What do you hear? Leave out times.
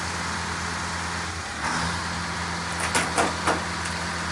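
Car crusher's engine running steadily while its press plate comes down on an old Ford pickup.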